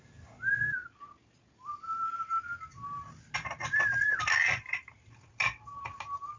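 Someone whistling a few short, held notes that step up and down, over clicks and handling noise from the chandelier's metal canopy cover being pushed up and screwed on. A sharp knock about four and a half seconds in is the loudest sound.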